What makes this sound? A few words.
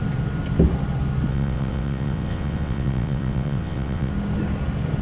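welder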